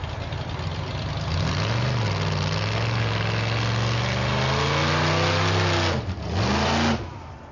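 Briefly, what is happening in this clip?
Drag car doing a burnout: engine idling.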